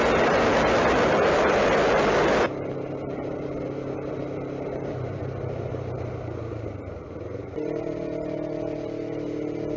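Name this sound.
motorcycle engine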